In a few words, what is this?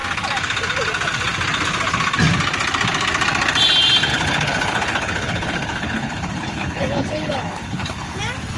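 tractor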